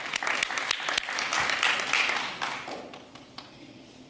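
Audience applauding, many hands clapping, fading out about three seconds in.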